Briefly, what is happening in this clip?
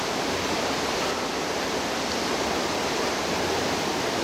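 Steady rushing of a shallow stream flowing over rock, an even wash of water noise.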